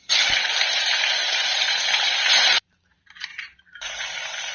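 Hot oil sizzling loudly as a spoonful of green paste drops into it among bay leaves and whole spices. The sizzle starts suddenly, cuts off abruptly partway through, and comes back quieter near the end.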